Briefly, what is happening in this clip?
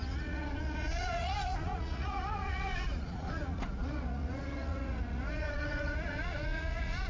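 Radio-controlled off-road buggy's motor buzzing at high pitch, rising and falling repeatedly as it speeds up and slows around the track.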